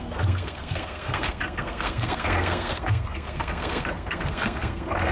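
Electric cement mixer running with a steady low hum, under the rustling, scraping and knocking of a paper bag of cement being split open and handled.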